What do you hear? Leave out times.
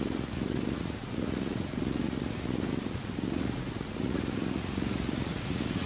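Tabby-and-white domestic cat purring, a soft, low rumble that pulses with each breath in and out.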